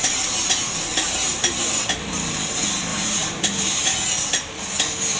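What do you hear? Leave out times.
Charcoal forge fire heating a steel cleaver blade in the coals.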